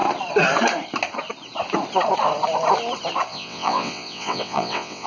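A flock of chickens and roosters clucking busily while they feed, with many short overlapping calls and a few sharp pecks or scuffles.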